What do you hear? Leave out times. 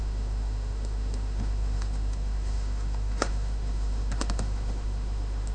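Scattered computer mouse clicks and keyboard keystrokes, over a steady low electrical hum.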